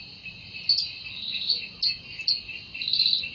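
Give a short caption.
A chorus of calling insects.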